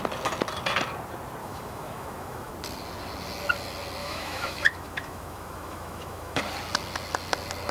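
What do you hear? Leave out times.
BMX bike landing and clattering on concrete.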